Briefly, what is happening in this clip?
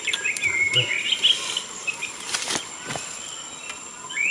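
Birds chirping and singing in quick, repeated phrases.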